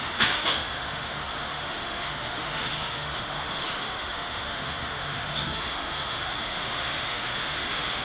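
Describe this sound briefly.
Loaded covered hopper grain cars of a freight train rolling past, a steady noise of steel wheels on rail.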